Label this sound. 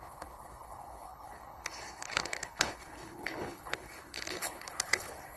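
footsteps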